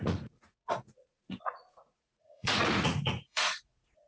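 A few short knocks, then about two and a half seconds in a louder rattling noise lasting about a second, from a door being handled, heard through a video-call microphone across the room.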